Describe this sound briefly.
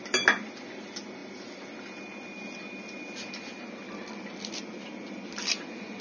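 Panch phoron and asafoetida sizzling in hot oil for a tadka, with a metal spoon stirring and clinking against the pan.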